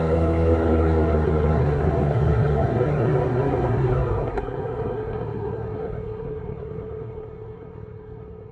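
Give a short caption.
Kawasaki inline-four sport-touring motorcycle engine heard on board while riding: a steady engine note.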